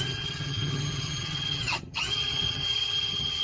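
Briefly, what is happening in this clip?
AEG 18V brushless hammer drill running free with no load.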